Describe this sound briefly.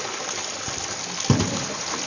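Steady rain falling, with bare feet splashing through shallow standing water on a concrete court.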